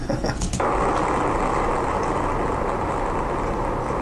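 A short laugh, then from about a second in a steady rushing noise: road and engine noise inside a patrol car travelling at speed on a freeway, from its in-car camera.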